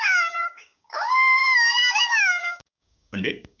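Two long, high-pitched wailing cries that waver in pitch, the second lasting about a second and a half; a lower voice starts talking near the end.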